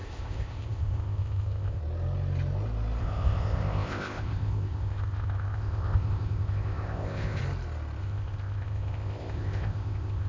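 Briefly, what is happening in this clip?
Mahindra Thar's engine revving and easing off as it pushes through a muddy puddle, its tyres churning and splashing the water.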